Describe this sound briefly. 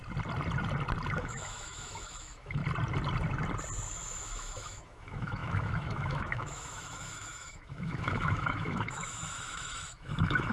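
Scuba diver breathing through a regulator underwater.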